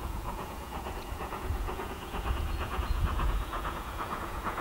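Steam locomotive working a train, its exhaust beats making a faint, steady chuffing rhythm over a low rumble of wind.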